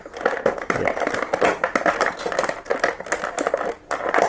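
Clear plastic blister tray crackling and clicking unevenly as hands press on it and pull action figures free from it.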